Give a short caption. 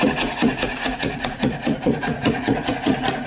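Sharp steel chisel scraping paint off varnished hardwood door trim, the paint lifting cleanly off the varnish beneath.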